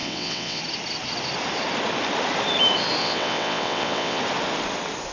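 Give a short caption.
Meat and onions sizzling in a grill pan over a gas burner.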